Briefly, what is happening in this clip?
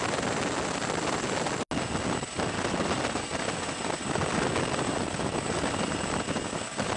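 Sikorsky CH-53E Super Stallion heavy-lift helicopter's rotors and three turboshaft engines: a loud, steady wash of rotor noise as it hovers low over water to dip its water bucket.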